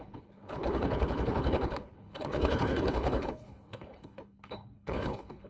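Domestic electric sewing machine stitching a seam through layered cotton fabric in short runs: three runs of about a second each with fast, even needle strokes, then a few brief spurts near the end.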